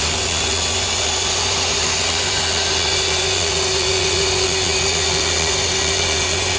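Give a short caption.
Rupes LHR15 random-orbital polisher running at a steady speed, its yellow foam pad working polish over car paint during a paint-correction pass. A constant motor hum with one steady whine, unchanging throughout.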